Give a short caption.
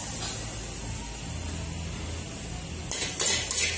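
Metal ladle scraping and knocking against a steel wok as the stir-fry is scooped out onto a plate.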